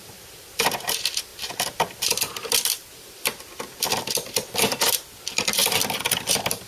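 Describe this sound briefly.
A small screwdriver turning a screw into the drive tray's aluminum rail.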